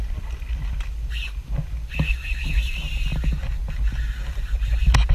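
Steady low rumble of wind buffeting the microphone on an open boat, with scattered knocks and clicks and one sharp loud knock about five seconds in.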